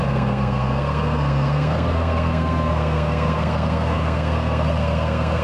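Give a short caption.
John Deere 8410 tractor's six-cylinder diesel engine running steadily.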